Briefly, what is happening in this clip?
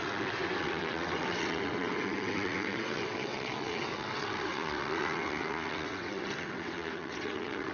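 Several pit bikes' small single-cylinder engines racing, their overlapping notes rising and falling as the riders open and close the throttle through the corners.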